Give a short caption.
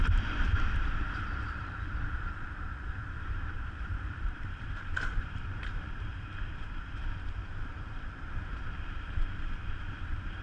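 Mountain bike rolling fast along a dirt singletrack, heard from a camera mounted on the bike: wind buffeting the microphone, a low rumble with thumps and a few sharp knocks as the bike rattles over the trail.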